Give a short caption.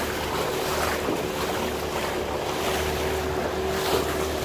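Motorboat engine running underway: a steady low drone with a constant tone above it. Wind buffets the microphone and water rushes past.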